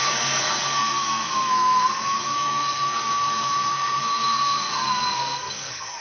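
Cordless drill running with a small pilot bit, boring through drywall into a wooden wall stud. Its steady motor whine sags a little under load about two seconds in, then falls in pitch and stops near the end.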